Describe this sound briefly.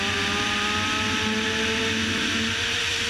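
Inline-four sport bike engine running hard at highway speed under heavy wind rush on the microphone.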